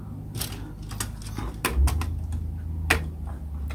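Light, sharp plastic clicks and taps, several at irregular intervals, as a hand handles and turns a Lego forklift on a Lego plate.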